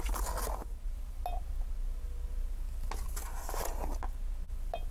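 A plastic pouch of powdered aojiru rustling and crinkling as it is tipped and the powder is shaken into a glass jar. The rustling comes in two stretches, with a few light clicks between them.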